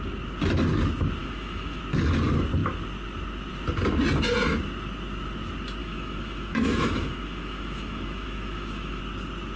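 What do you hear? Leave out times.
Kitchen knife chopping garlic cloves on a wooden cutting board.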